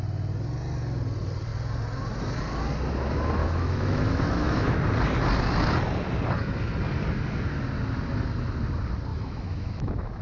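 Motorcycle engine running while under way; its pitch holds low at first, then rises and falls as the bike speeds up and eases off, loudest about halfway through.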